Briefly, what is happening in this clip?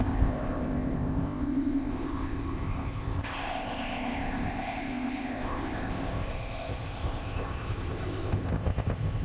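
Performance car's engine at full throttle from a race launch, heard inside the cabin.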